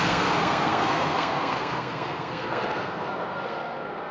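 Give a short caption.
BAC 167 Strikemaster jet passing overhead.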